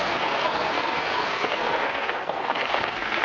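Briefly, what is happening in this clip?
Continuous crackling, scraping hiss of edges sliding fast over summer snow on a downhill run.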